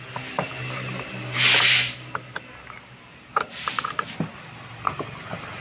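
Cross-head screwdriver turning out a screw in the plastic door-pull cup of a Hyundai Santro's inner door trim: scattered small clicks and scrapes of metal on plastic. A short hiss comes about two seconds in, and a fainter one near four seconds.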